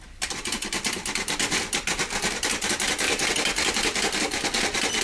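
Squeeze-handle metal flour sifter being worked over a pot, its handle and blade giving a rapid, even clicking that starts about half a second in, as flour is sifted in.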